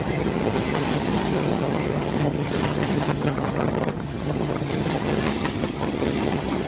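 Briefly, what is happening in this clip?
Freight cars of a mixed freight train rolling past at close range: a steady loud rumble with wheels clattering over the rail joints.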